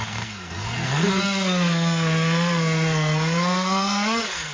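Two-stroke chainsaw revving up about a second in and held at full throttle for about three seconds, making a felling cut through the trunk of a dead birch, then dropping back toward idle near the end.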